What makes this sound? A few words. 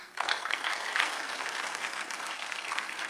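applause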